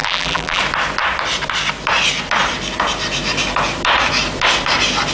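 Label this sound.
chalk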